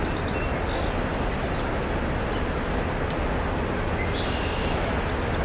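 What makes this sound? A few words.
outdoor ambience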